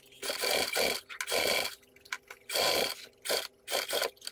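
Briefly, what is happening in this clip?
Sewing machine stitching through leather and lining in three short runs.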